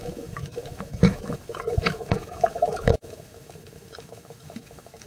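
Underwater sound picked up through a snorkeler's camera housing: faint scattered clicking and crackling, with a few sharp knocks in the first half, then almost quiet.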